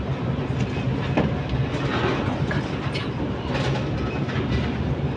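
Steady low mechanical rumble of heavy machinery running, with a few light clicks over it.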